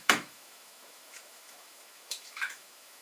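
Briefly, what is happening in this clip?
Scattered light taps and clicks.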